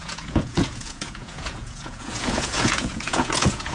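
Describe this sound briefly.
Rummaging through a cardboard box by gloved hands: rustling of fabric, plastic and cardboard with scattered knocks and clicks as items are shifted and lifted out.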